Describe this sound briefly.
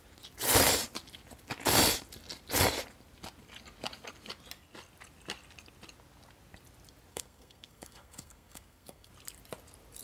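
Close-miked eating sounds: chewing and crunching of ramyeon noodles, fried fish cake and soybean sprouts.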